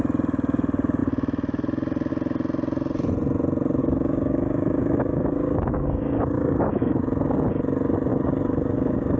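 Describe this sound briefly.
SWM RS500R enduro motorcycle's single-cylinder four-stroke engine running under way at fairly steady revs.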